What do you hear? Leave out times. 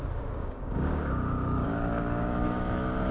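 Bajaj Pulsar NS200's single-cylinder engine running under way on the road, its pitch stepping up and down with gear changes.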